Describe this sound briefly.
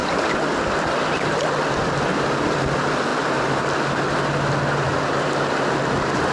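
Steady rush of river current.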